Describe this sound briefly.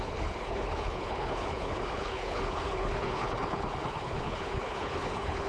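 Freight train of empty container flat wagons passing close by, the wagons rumbling and clattering over the rails.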